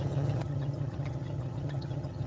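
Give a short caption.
Motorhome fresh-water pump running with a fast pulsing hum while air is purged from the hot-water line through the open kitchen tap.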